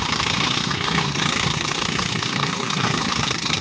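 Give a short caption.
Engine-powered rice thresher running steadily at constant speed.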